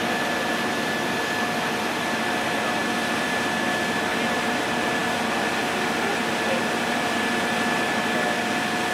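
Steady, loud machine noise with a constant high whine and lower hums held throughout, unchanging.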